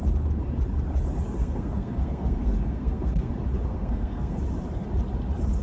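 Steady low rumble of a car's road and engine noise heard inside the cabin while driving.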